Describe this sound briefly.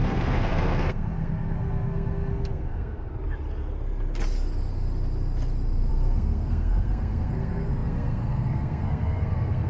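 Semi truck's diesel engine running, heard from inside the cab.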